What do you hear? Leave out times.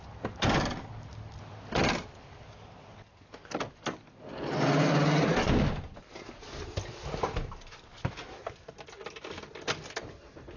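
Packing up inside a camper van: scattered thunks, knocks and rustles of bags, cupboards and doors.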